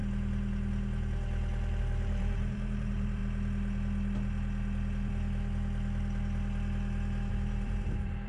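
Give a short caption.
John Deere 318D skid steer's cab warning beeper sounding with the key on.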